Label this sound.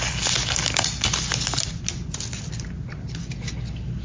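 card pack wrapper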